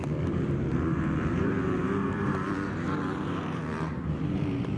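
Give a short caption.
Motocross race bikes revving hard as several riders accelerate past, their engine pitch rising and falling with the throttle, over the steady running of other bikes around the track.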